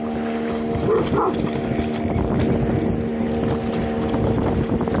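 A dog splashing as it swims out through a river and grabs a stick in its mouth, over a steady droning hum. The splashing is busiest in the second half.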